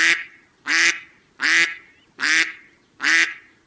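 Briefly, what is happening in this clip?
A duck quacking over and over.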